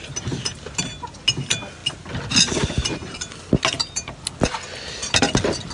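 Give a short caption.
Handling noise as a phone is moved and set up on a table: scattered knocks and light clinks.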